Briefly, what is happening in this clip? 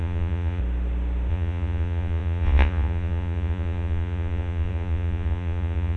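Steady low electrical hum with a faint buzz, unchanging throughout.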